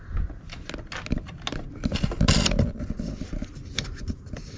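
Handling noise from the aluminium arms of a Thule Elite G2 bike rack being fitted to its wall-bar mount: a run of clicks and knocks, with a louder scrape about two seconds in, as the plastic clamp knob is worked.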